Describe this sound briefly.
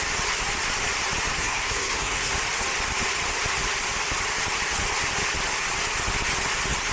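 Film slitting and rewinding machine running: a steady rushing hiss of clear plastic film winding onto the rewind rolls.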